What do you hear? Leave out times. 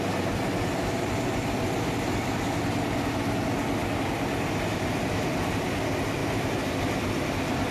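Vertical band sawmill running with a loud, steady whir.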